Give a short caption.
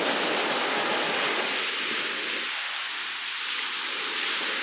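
Sea waves washing and breaking.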